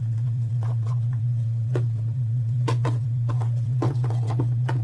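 Hands handling a trading-card box and a stack of cards: a few soft, scattered clicks and taps over a steady low hum.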